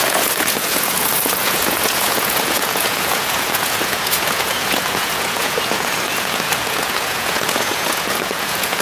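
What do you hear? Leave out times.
Heavy rain falling on dense forest foliage: a steady hiss dotted with single drops knocking on leaves.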